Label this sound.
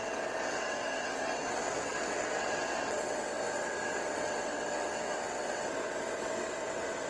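bench grinder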